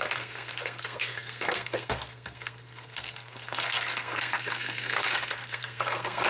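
Clear plastic action-figure packaging being handled: irregular crinkling, rattling and sharp clicks of the hard plastic tray, over a steady low hum.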